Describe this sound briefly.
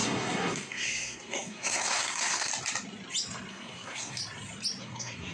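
Plastic-wrapped snack packs rustling and crinkling as they are handled and packed into a cardboard box, in short irregular bursts.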